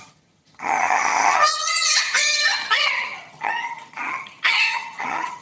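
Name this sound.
dog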